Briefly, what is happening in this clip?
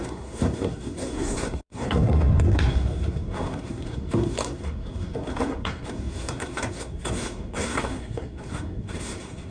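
Light knocks, clatter and rustling of hands handling kitchenware and food while preparing sticky rice.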